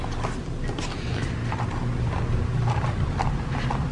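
Footsteps on a hard floor with handheld-camera handling noise: soft, irregular clicks and knocks over a low hum.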